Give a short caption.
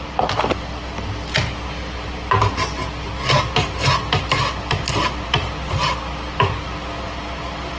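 Cleaver chopping garlic on a cutting board.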